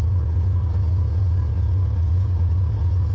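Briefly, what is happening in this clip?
Steady low rumble of a tractor pulling a square hay baler through the field, a constant machine drone with faint steady whines above it.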